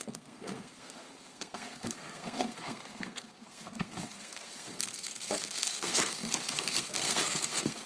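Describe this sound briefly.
Clear plastic flower sleeves crinkling and rustling as wrapped hydrangea bunches are handled and laid into a cardboard box, in uneven bursts.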